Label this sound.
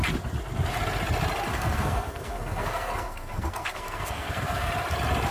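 motorcycle engine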